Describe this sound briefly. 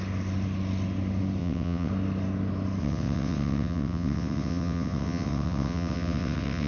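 John Deere 4450 tractor's six-cylinder diesel engine running at a steady, even pitch under load while it pulls a round baler through hay.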